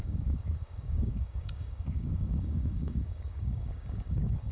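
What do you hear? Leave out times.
Wind buffeting the microphone in uneven gusts, with crickets chirping steadily in the background.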